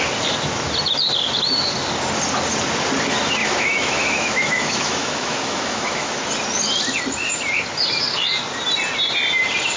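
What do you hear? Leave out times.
Birds chirping in the background: short, scattered calls over a quiet, steady hiss.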